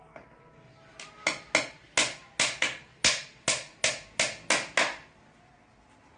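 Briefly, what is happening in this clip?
Claw hammer driving nails into the panels of a small wooden box.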